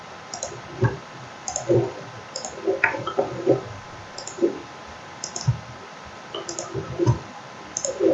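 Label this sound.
computer mouse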